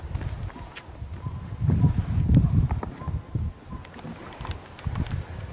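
Footsteps on a gravel road and the knocks of a plastic pet carrier being carried and set down, with low rumbling handling noise loudest two to three seconds in.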